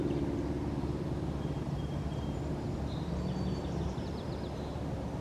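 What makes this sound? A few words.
engine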